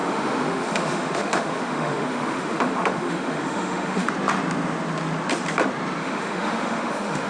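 Steady background hiss with about eight sharp computer mouse clicks at irregular spacing through the first three quarters.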